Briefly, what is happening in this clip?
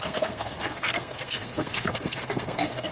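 Rapid clinks, taps and knocks of hand tools and loose metal parts as a wheel is taken off the hub of a 1930 Model A Ford front axle.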